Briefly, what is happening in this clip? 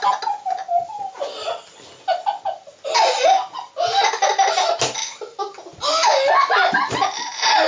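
A young child laughing hard, high-pitched and pulsing, in three long bouts with short pauses between them.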